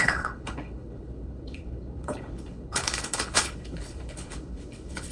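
Packet of foaming toilet-cleaner powder being opened and emptied into the toilet bowl: a short crackle near the start, scattered small clicks and rustles, and a cluster of crinkly rustling about two and a half seconds in.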